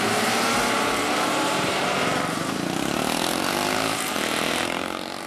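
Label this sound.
engine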